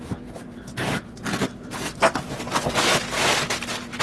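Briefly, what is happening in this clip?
Cardboard shipping box and bubble-wrapped packages being handled.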